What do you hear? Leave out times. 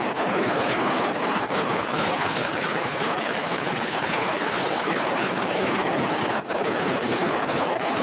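Ariane 5 rocket at liftoff: its two solid rocket boosters and Vulcain main engine make a loud, steady rumble.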